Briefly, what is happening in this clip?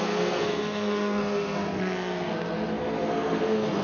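Several mini stock race cars' four-cylinder engines running hard together on a dirt oval, a steady overlapping drone whose pitches rise and fall as the cars pass through the turns.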